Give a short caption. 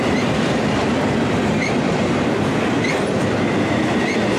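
Double-stack intermodal container well cars rolling past close by: a loud, steady rumble of steel wheels on the rails, with short high wheel squeals now and then.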